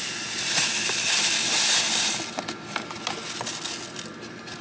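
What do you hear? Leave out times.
Ground coffee pouring from a foil-lined bag into a ceramic canister.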